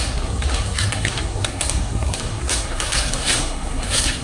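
Plastic candy wrapper crinkling with irregular sharp clicks, a few a second, as a candy stick pack is handled and torn open, over a low steady hum.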